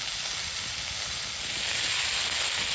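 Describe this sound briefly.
Sausages sizzling on the flat hotplate of a campfire grill set over coals.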